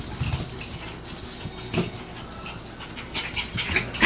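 Puppies scampering and tussling on a hardwood floor, claws clicking and scuffling, with a short whimper from one of them near the end.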